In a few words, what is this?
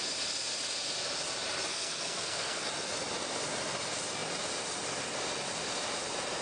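helicopter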